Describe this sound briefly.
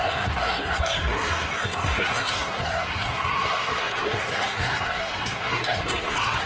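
Basketball dribbled on a hardwood court, with short thumps throughout, over the steady noise of an arena crowd.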